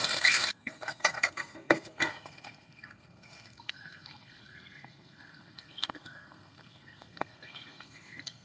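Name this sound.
frying eggs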